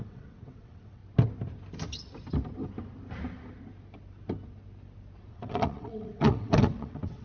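Plastic produce-keeper container being handled on a refrigerator shelf: scattered clicks and knocks as it is slid forward and its lid is lifted off and set back on, with a cluster of clicks near the end.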